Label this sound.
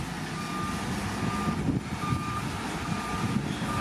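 reversing alarm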